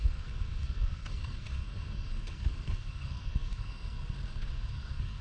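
Boat motor running under way, a steady low rumble.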